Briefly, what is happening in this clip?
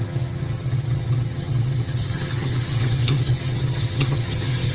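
Diced onions sizzling in the stainless inner pot of an Instant Pot on its sauté setting, stirred and scraped with a silicone spatula, with scattered light taps; the onions are at the stage of turning translucent. A steady low hum sits under it all.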